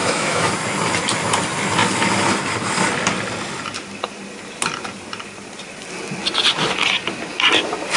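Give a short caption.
Model train running on sectional track.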